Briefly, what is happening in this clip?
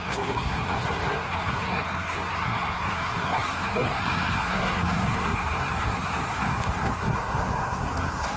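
Diesel engine of farm machinery running steadily.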